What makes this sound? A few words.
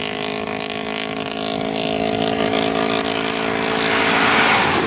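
jet engine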